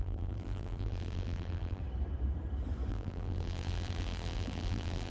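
An approaching EMD SD60E diesel locomotive running light, without cars. Its rumble and rail noise build up about three and a half seconds in.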